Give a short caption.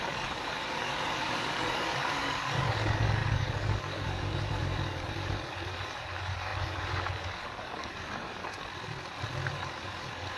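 Motorcycle running along a rough dirt and gravel road, its engine under a steady rush of riding noise.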